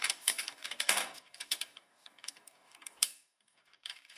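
Clear plastic blade guard assembly of a RYOBI RTS08 table saw being handled, with a quick run of plastic clicks and rattles for about two seconds. A single sharp click comes a little after three seconds, as the blade guards are raised and click into their locked up position.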